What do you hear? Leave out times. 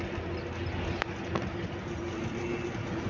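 Steady running noise of a moving vehicle: a low rumble with a constant hum and a couple of faint ticks.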